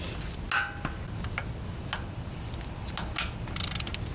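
Metal hand tools clinking on the 14 mm engine mount bracket bolts as they are worked loose: one sharp, ringing clink about two-thirds of a second in, then scattered lighter clicks and taps.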